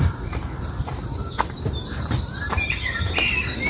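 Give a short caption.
Hens in a wire-mesh run clucking and calling.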